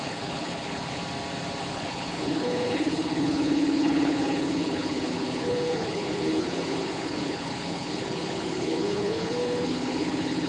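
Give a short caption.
Wanhao Duplicator 4 3D printer running: its stepper motors whine in tones that step up and down in pitch as the print head moves, over a steady fan hum.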